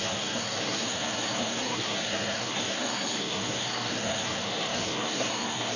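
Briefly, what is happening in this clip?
River water flowing, a steady rush.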